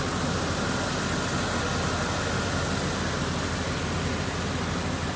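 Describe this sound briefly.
LS-swapped Vortec V8 engine idling steadily under an open hood, with an even rushing noise over the low engine hum.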